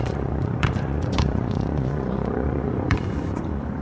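Basketball bouncing on an outdoor asphalt court: a few light knocks, then one sharp bounce about three seconds in, over a steady low hum.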